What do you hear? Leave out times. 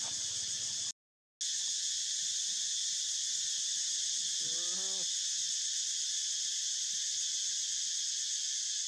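Steady high-pitched insect drone from the surrounding forest.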